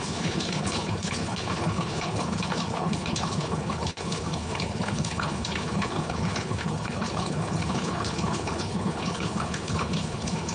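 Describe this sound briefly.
Covered pot of curry chicken sauce simmering to reduce: faint, irregular small ticks and pops of bubbling under a glass lid, over a low steady hum.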